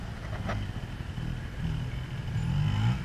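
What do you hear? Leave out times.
Trials motorcycle engine running at low revs, blipped in short bursts of throttle that rise and fall in pitch as the bike picks its way over rocks.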